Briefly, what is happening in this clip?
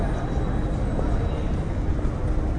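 Pedestrian street ambience: background voices of passers-by and hard footsteps clacking on the pavement, with scattered short clicks.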